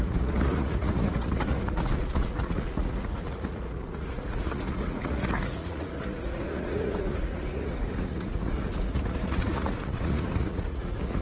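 Riding noise from an electric mountain bike on a rough dirt trail: tyres rolling over the ground with a steady rumble, and frequent sharp clicks and rattles as the bike goes over bumps.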